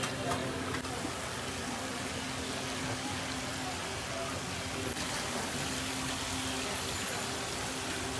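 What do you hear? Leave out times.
Chicken pieces and potato fries sizzling in oil on a large flat pan as a metal spatula stirs and scrapes them, with a few sharp clicks. A steady hum and background voices run underneath.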